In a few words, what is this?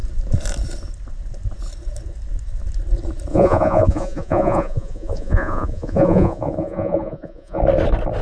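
water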